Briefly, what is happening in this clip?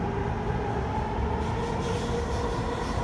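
Kawasaki C151 metro train heard from inside the carriage.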